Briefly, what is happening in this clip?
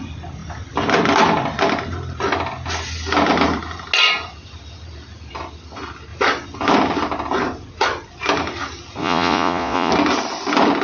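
Metal spoon scraping and knocking against a metal pot in irregular strokes while stirring fried onions and spice powders as they are heated to roast the masala.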